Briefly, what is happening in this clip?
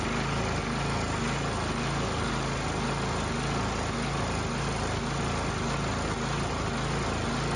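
Single-stage gas snowblower's small engine running steadily, its rubber-paddle auger engaged and spinning.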